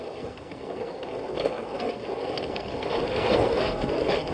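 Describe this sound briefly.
Water rushing and splashing along the hull of a Hobie Adventure Island sailing kayak under sail, with wind buffeting the microphone.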